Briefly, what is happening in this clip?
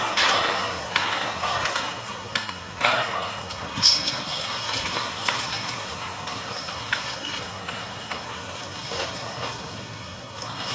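Demolition of a brick power plant building: irregular clanks and knocks of metal and masonry over the low, steady running of heavy machinery.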